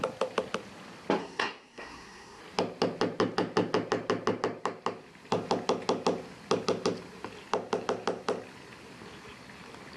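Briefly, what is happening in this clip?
Small hammer tapping 3 mm stainless steel pins through G10 handle scales and the knife's tang.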